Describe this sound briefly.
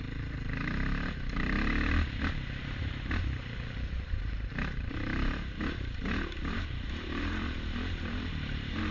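Dirt bike engine heard from the rider's helmet as the bike is ridden along a rough forest trail, the revs rising and falling with surges of throttle. Knocks and rattles from the bike bouncing over the rough ground run through it.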